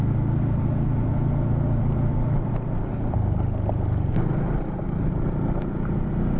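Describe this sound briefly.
Motorcycle engine running steadily while it is ridden over a rough gravel road, with the rumble of the ride on the handlebar-mounted microphone.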